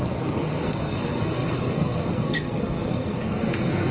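Backpacking canister stove burning at full flame with a steady roaring hiss, and one sharp click about two and a half seconds in.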